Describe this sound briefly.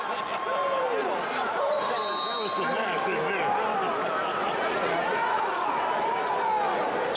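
Arena crowd of many voices shouting and calling over each other during a heavyweight wrestling bout.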